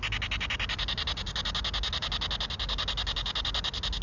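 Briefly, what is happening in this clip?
Spirit box radio sweeping through stations.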